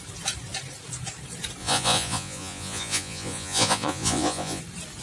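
A clear plastic pipe being handled and set down on a tabletop: a few short knocks (two about two seconds in, one about four seconds in, a pair near the end) with light rubbing between them.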